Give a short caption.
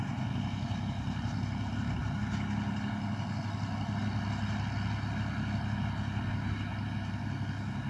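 Massey Ferguson 135 tractor engine running steadily at an even pitch.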